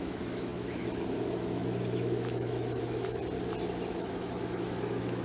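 A steady low mechanical hum with a faint hiss, level throughout without rising or falling.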